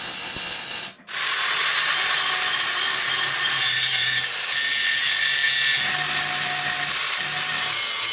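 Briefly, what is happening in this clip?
Electric arc welding on steel plate.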